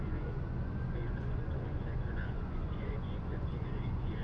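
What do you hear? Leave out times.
Idling diesel engines of fire apparatus giving a steady low rumble, with indistinct voices of crews mixed in.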